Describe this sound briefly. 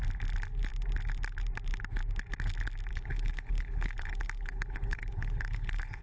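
Steady rush of wind buffeting the microphone of a camera on a moving bicycle, mixed with the rumble of tyres rolling over a dirt road.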